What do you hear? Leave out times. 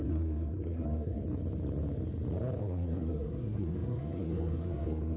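2005 Yamaha R6's inline-four engine pulling away and accelerating on the road, its pitch rising and falling again and again, with a few short breaks in the note as the throttle is rolled off.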